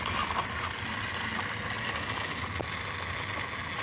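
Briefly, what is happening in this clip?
Small battery toy motor driving a train of interlocking plastic gear bricks, giving a steady whir of meshing plastic teeth.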